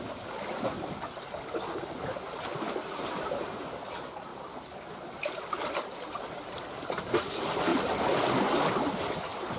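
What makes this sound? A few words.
waves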